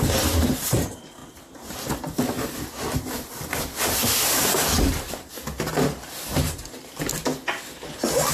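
Irregular knocks, scrapes and rustling as a large cardboard box and the car seat packed inside it are handled and lifted out.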